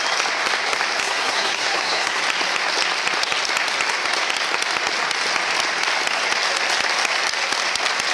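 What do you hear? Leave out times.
An audience in a large hall applauding: sustained, dense clapping from many hands.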